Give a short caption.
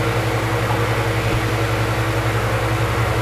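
A steady low mechanical hum.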